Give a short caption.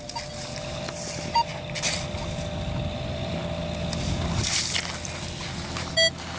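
A sand scoop scraping into wet beach sand a few times.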